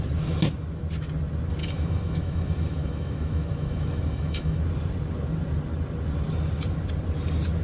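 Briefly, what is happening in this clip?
Handling noise from masking tape being torn and pressed onto a guitar neck to clamp freshly glued binding: scattered small clicks and rustles.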